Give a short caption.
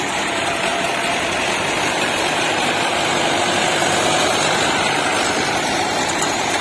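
Diesel tractor engine running steadily, with a low engine hum over a dense mechanical noise.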